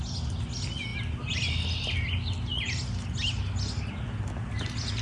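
Small songbirds chirping and singing in short whistled phrases that slide up and down in pitch, over a steady low hum.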